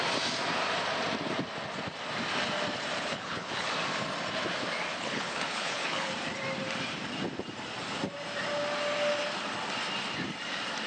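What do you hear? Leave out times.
Three Class 66 diesel-electric locomotives coupled as a triple header, passing at low speed with their engines running and wheels rolling on the rails: a steady, dense train noise with a few brief squeals.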